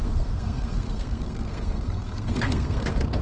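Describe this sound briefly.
Steady road and tyre rumble from an early-1970s Peugeot UJ-10 ten-speed bicycle being ridden.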